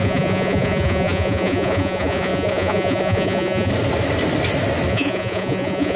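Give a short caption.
High-pressure gas wok burner running steadily, while a metal ladle and spatula scrape and clink against the wok as leafy greens are tossed, giving scattered sharp clinks.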